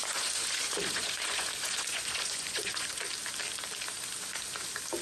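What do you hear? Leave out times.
Sliced onions, garlic and dried red chillies sizzling and crackling in hot oil in a wok, stirred with a wooden spatula.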